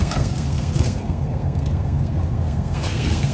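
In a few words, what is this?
water tap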